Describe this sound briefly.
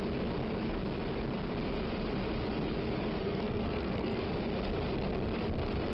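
Staten Island Railway train running at speed, heard from inside the car: a steady, loud rumble and rush of the moving train with no breaks or changes.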